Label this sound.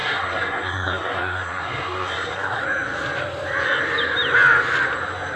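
birds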